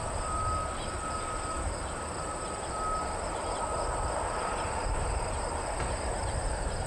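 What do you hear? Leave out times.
Insects trilling steadily over a low rumble.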